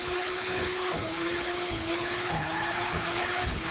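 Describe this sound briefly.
Holden VL Calais Turbo's RB30ET turbocharged straight-six revving hard in a burnout, its pitch rising and falling over and over while the rear tyres squeal and fry against the road.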